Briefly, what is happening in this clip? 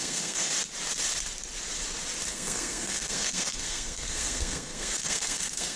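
Dry reeds and tall grass rustling and crackling as someone pushes through them on foot, swelling with each stride.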